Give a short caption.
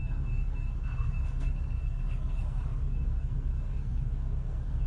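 Car engine idling, a steady low rumble heard from inside the cabin.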